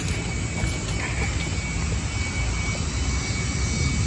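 Steady low outdoor background rumble, with a faint, thin, high-pitched steady tone running through it.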